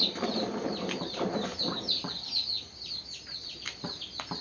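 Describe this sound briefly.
A cow being milked by hand.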